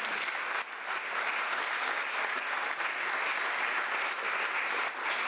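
An audience applauding, many people clapping together in a dense, even patter.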